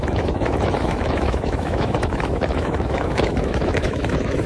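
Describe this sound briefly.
Motorboat running fast on open water: wind buffeting the microphone over the steady rush of spray along the hull.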